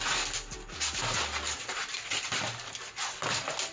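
Rustling and handling noise of artificial banana-plant leaves being lifted and laid down on a table, in several short bursts.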